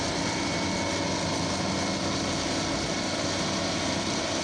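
Euclid TC-12 crawler dozer's twin Detroit Diesel 6-71 two-stroke engines running steadily under load as it pushes a blade full of dirt, with a thin steady high whine over the engine sound.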